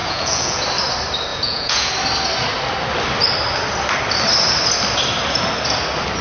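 Basketball game in a gym: the ball bouncing, sneakers squeaking on the hardwood, and players' and spectators' voices echoing in the hall, with a couple of sharp knocks about one and a half and three and a half seconds in.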